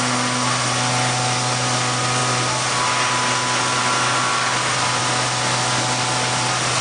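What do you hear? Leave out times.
CNC machining center running near-dry (MQL) machining: a steady hiss of air-oil mist from the lubricant nozzle.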